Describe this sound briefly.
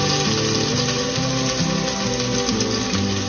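Chopped onions sizzling in hot oil in an open pressure cooker as they fry soft, a steady hiss with a few sharp clicks.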